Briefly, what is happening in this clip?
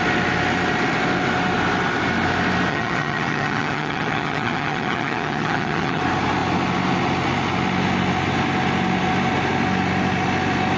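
Fiat 640 tractor's diesel engine running steadily at a constant speed while it drives a wheat thresher through its PTO shaft and belt pulleys, together with the steady drone of the threshing machinery.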